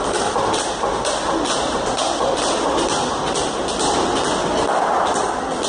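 Heavy battle ropes slapping a tiled floor as they are whipped in waves, in a steady rhythm of about three slaps a second, with one louder slap about five seconds in.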